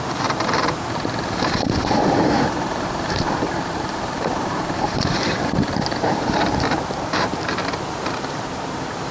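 A small plastic boat under way, with a faint steady hum under irregular knocks and creaks from the hull and the gear aboard; the loudest knock comes about one and a half seconds in, and a cluster of knocks comes around the middle.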